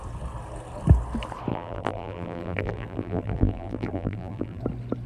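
Camera microphone being dipped into pond water: a thump about half a second in, then muffled underwater sound with a steady low hum and scattered sharp clicks.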